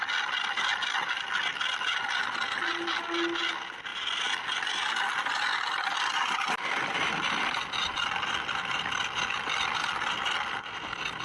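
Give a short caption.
Toy RC car's small electric motor and plastic gearbox running as it drives over rough gritty dirt, with a steady rattling and scraping of the wheels on the ground.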